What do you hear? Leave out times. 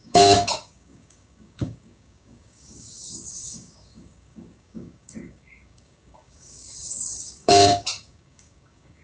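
Spot welder tacking tabs onto battery cells.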